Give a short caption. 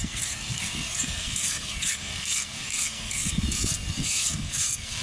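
Hand abrading of a wooden carving.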